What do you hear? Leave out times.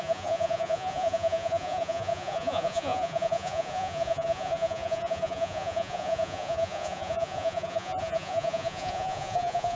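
Morse code (CW) from a ham radio transceiver's speaker: a single high tone keyed on and off in quick dots and dashes, over steady band hiss.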